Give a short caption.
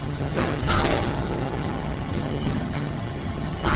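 Double-chamber vacuum packing machine at work.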